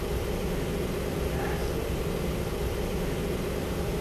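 Steady low rumble and hum of the ship's compartment, with a faint steady tone, as picked up on a visitor's handheld audio recorder.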